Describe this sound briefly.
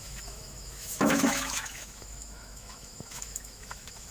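Wood fire burning under a cooking pot.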